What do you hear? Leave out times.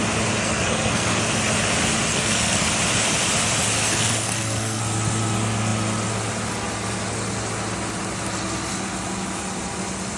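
John Deere S760i combine harvesting corn.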